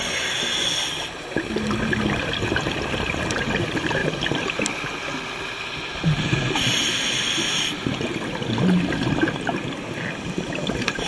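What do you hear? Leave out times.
Scuba diver breathing through a regulator underwater.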